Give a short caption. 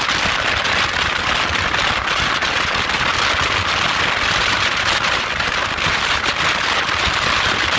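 Steady wind rush and buffeting on the microphone of a motorcycle cruising at highway speed: a loud, even hiss with a dense crackle running through it.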